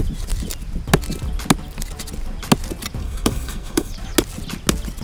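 About eight sharp strikes, spaced irregularly half a second to a second apart, like blows of a hand tool, over a steady low rumble.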